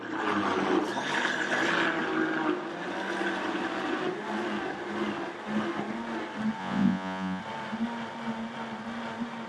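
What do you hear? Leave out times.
Countertop blender motor running at speed, puréeing a jar of chopped raw vegetables into soup.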